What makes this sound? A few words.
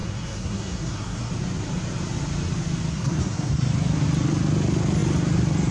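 vehicle engine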